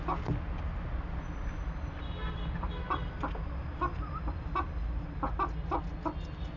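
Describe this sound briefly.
A flock of domestic chickens clucking continuously, with groups of higher calls now and then, over a steady low hum.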